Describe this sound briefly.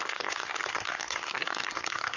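Audience applauding, many hands clapping at once at the close of a talk.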